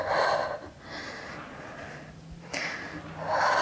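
A woman breathing hard during reformer push-ups: about four breaths in and out, the strongest about half a second in and near the end.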